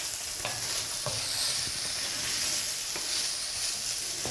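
Mushrooms, eggplant and onion frying in a cast-iron skillet with a steady sizzle, stirred with a wooden spatula that scrapes the pan and knocks against it a few times.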